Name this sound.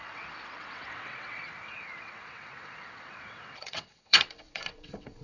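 door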